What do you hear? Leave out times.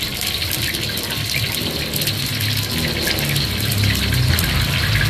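Commercial gas wok burner running with a steady hiss and an uneven low rumble.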